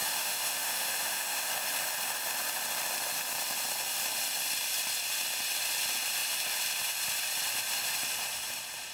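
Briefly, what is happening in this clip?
Sugar rocket motor with potassium nitrate, sugar and sulfur propellant, static-fired in a vise.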